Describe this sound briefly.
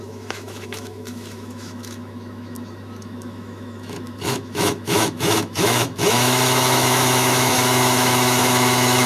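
Cordless drill boring screw holes into the house wall.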